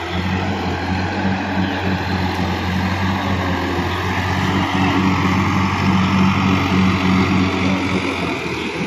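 Sonalika DI-50 RX tractor's diesel engine running steadily as the tractor works through a flooded paddy field, a low even hum that swells a little in the middle.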